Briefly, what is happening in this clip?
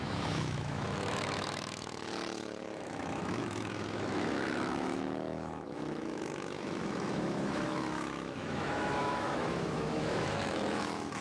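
Many cruiser and touring motorcycles riding past one after another in a continuous loud stream of engine sound, each bike's engine note rising and falling in pitch as it goes by.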